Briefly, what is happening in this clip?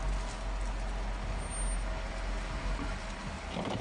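Car running, heard from inside the cabin as it pulls in and parks.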